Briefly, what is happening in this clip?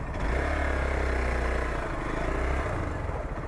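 Hero Xpulse's single-cylinder engine running as the bike is ridden slowly.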